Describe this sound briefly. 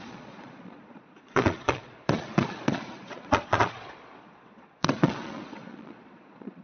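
Aerial fireworks shells bursting.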